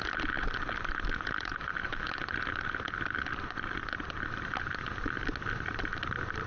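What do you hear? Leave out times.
Heavy rain.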